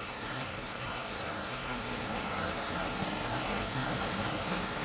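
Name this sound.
paper machine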